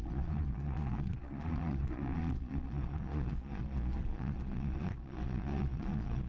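Jet ski engine running steadily under way.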